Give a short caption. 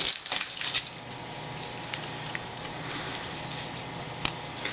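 Shiny foil wrapper of a baseball card pack crinkling and tearing as it is pulled open by hand, with many small crackles.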